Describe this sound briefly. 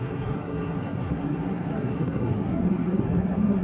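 Airliner engines running steadily, heard from inside the passenger cabin as a constant hum with several steady tones.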